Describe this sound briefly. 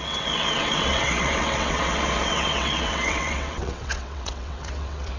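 Slime with foam beads mixed in being squeezed and kneaded by hand, crunching and squishing.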